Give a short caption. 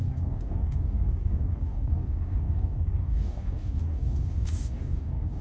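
Car driving on a brick-paved street, heard from inside the cabin: a steady low rumble of tyres and engine, with a few faint clicks.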